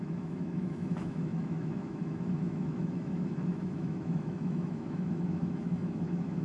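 Instant Vortex air fryer's fan running steadily while the unit preheats: a constant low hum with no change in pitch.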